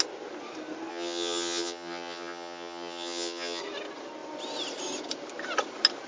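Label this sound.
cordless drill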